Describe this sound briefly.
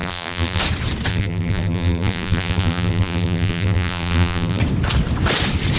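Crumpled plastic shrink-wrap crinkling and rustling as it is handled, in irregular crackles.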